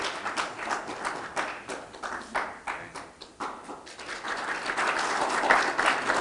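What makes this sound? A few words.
applause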